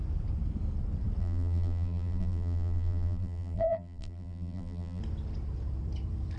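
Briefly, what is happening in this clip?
Fishing boat's engine running steadily under way.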